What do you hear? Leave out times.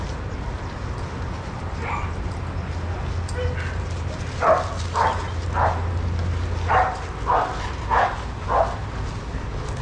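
Dogs barking in play.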